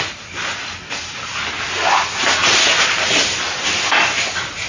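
Fabric rustling and soft scuffs as a mesh packing cube stuffed with clothes is handled and lifted by its handle.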